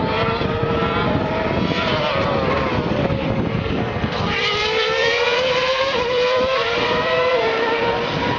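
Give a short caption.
Ferrari 150° Italia Formula One car's 2.4-litre V8 running at high revs as it passes and accelerates away.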